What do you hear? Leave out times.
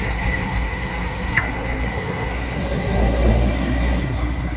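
Road traffic on a busy street: a continuous rumble of passing vehicles.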